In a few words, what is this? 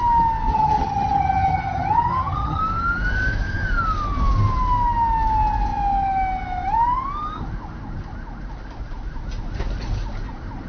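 ambulance siren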